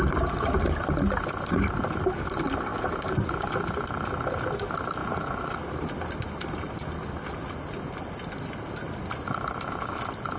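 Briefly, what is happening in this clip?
Muffled underwater sound picked up through a waterproof camera housing: a steady water hiss with scattered clicks and knocks.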